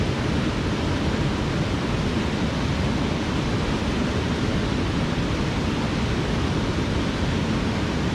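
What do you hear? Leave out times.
River rapids: white water spilling over a low rocky ledge and churning downstream, a steady, even rush of water with no letup.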